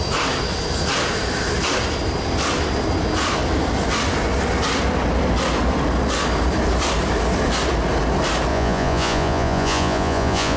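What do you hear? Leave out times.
Nickel Plate Road 765, a 2-8-4 Berkshire steam locomotive, pulling away at close range.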